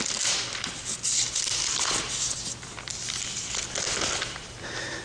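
Paper rustling and soft clicks, with scattered short rustles about every second, like the pages of a book being leafed through, over a faint steady low hum.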